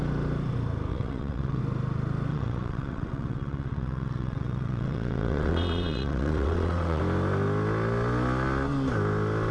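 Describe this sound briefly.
Yamaha R15 V3 motorcycle's single-cylinder engine pulling away through the gears.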